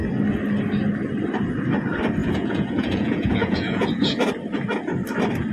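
A vehicle driving along a road, heard from inside: steady engine and road rumble, with occasional sharp clicks and knocks, likely rattles.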